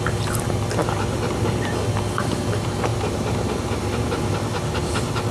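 Mother Cairn terrier panting during whelping, with small ticks and a short sharp click about two seconds in.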